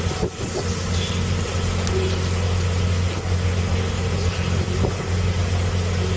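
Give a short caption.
Narrowboat engine running steadily, a low, even drone heard from on board the boat.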